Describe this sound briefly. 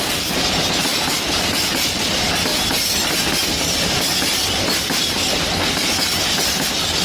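Long freight train of hopper wagons rolling past: a steady rumble of wheels with continuous clickety-clack as the wheelsets cross the rail joints of the jointed track.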